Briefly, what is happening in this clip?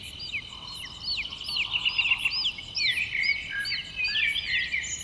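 Nature ambience of many birds chirping and singing over a steady trill of crickets or other insects.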